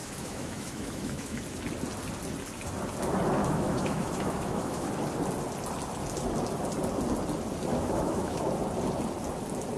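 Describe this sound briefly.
Steady heavy rain hissing.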